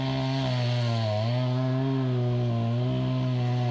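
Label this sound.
chainsaw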